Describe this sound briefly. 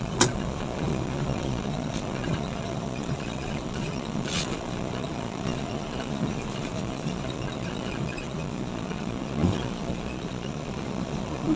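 Coach bus cabin at highway speed: steady engine drone and road rumble.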